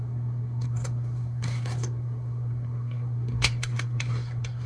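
Tarot cards being handled and set down on a wooden table: a few soft slides and light taps, with the sharpest click about three and a half seconds in, over a steady low hum.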